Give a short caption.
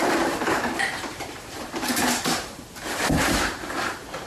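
A puppy shifting about in a cardboard box.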